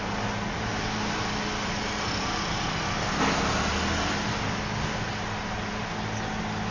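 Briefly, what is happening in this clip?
Diesel truck engine running steadily at low speed as the truck moves off.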